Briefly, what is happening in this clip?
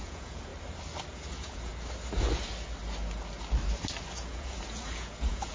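Soft rustling and rubbing of a satin pointe shoe's fabric as a needle with elastic drawstring is worked through its casing, with a few light knocks from handling. A steady low rumble runs underneath.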